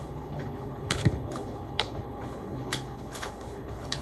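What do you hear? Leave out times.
Boxed card decks being picked up, moved and set down on a wooden desk: scattered light clicks and taps.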